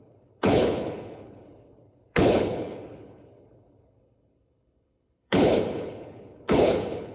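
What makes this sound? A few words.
pistol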